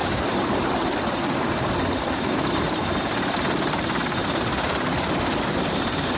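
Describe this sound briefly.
Merlin Mk4 helicopter hovering close by and moving in over a ship's flight deck: the steady, loud sound of its rotor and turboshaft engines.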